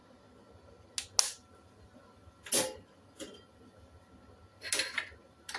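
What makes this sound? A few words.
seasoning bottle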